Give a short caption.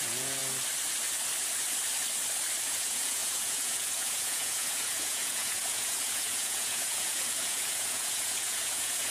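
Small waterfall pouring over a rock ledge onto the rocks below: a steady, loud rushing hiss.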